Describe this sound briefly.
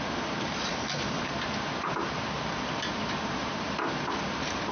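Scattered small clicks and taps of nuts and gloved fingers working the front strut's upper mount studs under the plastic cowl.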